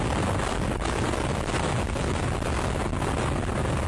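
Loud, steady rumble of a multi-storey building collapsing in a demolition implosion, its structure and falling debris coming down just after the explosive charges.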